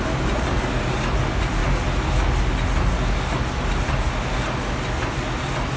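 Epson L1300 inkjet printer running steadily mid-print as the sheet feeds out the front.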